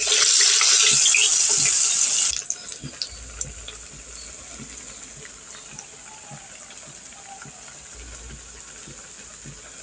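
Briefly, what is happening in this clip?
Falafel patties deep-frying in hot oil in a metal wok.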